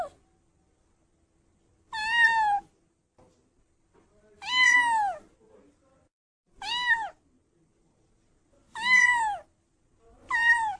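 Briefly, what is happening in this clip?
A cat meowing repeatedly.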